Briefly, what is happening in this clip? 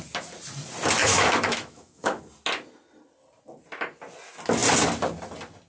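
Irregular knocks and clatter of tools and wood being handled.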